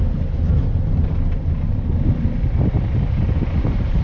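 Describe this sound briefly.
Vehicle engine running steadily with a low rumble as it drives, with wind buffeting the microphone.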